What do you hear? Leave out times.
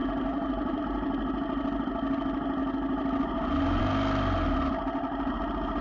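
ATV engine running at a steady low speed, its pitch holding even, during a slow trail ride. Three brief louder rushes of noise break in.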